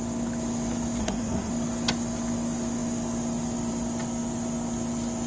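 Steady low hum under a constant high drone of insects such as crickets, with one small click about one and a half seconds in.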